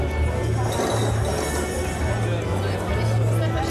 berlin, john-foster-dulles-allee: haus der kulturen der welt, terrasse - the city, the country & me: terrace of house of the cultures of the world
at the terrace during a concert of giant sand at wassermusik festival
the city, the country & me: august 5, 2011
Berlin, Germany